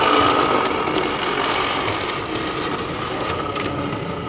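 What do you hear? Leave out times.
OO gauge Hornby Ivatt 2-6-0 model locomotive running: the hum of its small electric motor, fitted with a five-pole armature, with the wheels clicking over rail joints and points.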